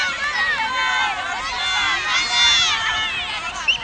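Many high-pitched children's voices shouting and cheering at once, overlapping throughout, with a low rumble underneath.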